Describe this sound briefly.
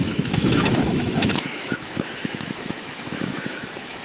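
Fast-flowing river water running steadily, with scattered faint clicks.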